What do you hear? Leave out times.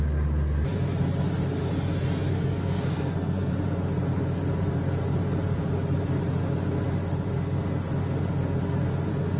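Truck-mounted borewell drilling rig running under load, its engine and air compressor giving a loud, steady drone while the drill rod turns in the hole and mud slurry is flushed out.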